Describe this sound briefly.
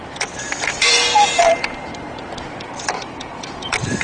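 Weight-driven German cuckoo clock ticking steadily, its pendulum beat clear throughout.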